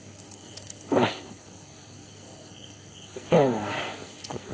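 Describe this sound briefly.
Crickets chirping steadily in the background.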